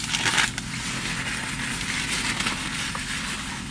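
Crunching and crackling as a crispy fried chicken sandwich with fried jalapeño chips is bitten into and chewed, loudest in a short burst about half a second in.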